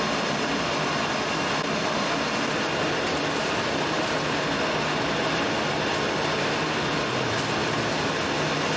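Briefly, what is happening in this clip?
Zanussi ZPAC9002 portable heat pump air conditioner running loud and steady in heating mode, its fan blowing with no hoses attached.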